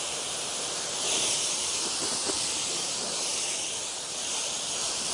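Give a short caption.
Water spraying steadily onto a car's paintwork, rinsing off a polymer spray sealant that has been left to bond.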